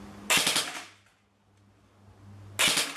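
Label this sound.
airsoft gun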